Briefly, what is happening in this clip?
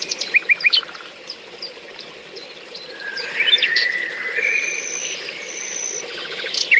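Several songbirds singing.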